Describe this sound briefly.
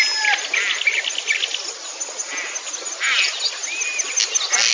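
A mix of wetland birds calling over one another.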